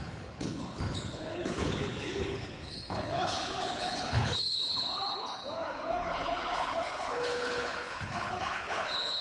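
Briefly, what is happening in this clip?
A basketball bouncing on a gym court amid players' and onlookers' indistinct shouting and chatter, echoing in a large hall.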